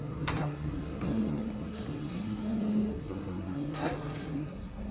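Low, steady hum and drone of road traffic crossing the bridge overhead, with two sharp clicks, one about half a second in and one about four seconds in.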